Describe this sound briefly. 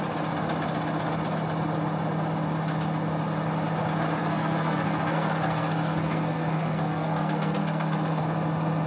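New Holland Braud 9090X straddle harvesters working along an olive hedgerow: a steady diesel engine hum under a dense, rattling mechanical noise, growing slowly louder as they come closer.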